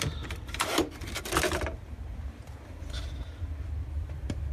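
Handling noise on a Kodak carousel slide projector's plastic housing: a few sharp clicks and knocks in the first two seconds, the loudest about one and a half seconds in, then only a low steady rumble.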